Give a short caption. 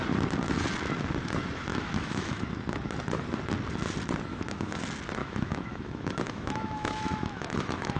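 Many fireworks and firecrackers going off: a dense, irregular run of bangs and crackling pops.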